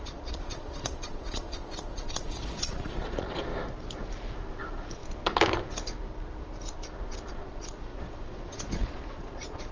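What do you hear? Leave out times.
Grooming shears snipping a Bichon Frise's head coat: runs of quick, crisp snips with short pauses between them.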